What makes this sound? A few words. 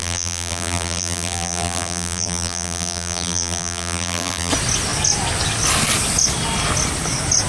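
insect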